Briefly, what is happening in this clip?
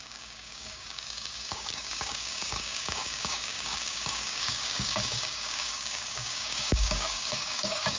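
Sliced onion, mushrooms and ham sizzling in oil in a nonstick pan as they are stirred with a spatula.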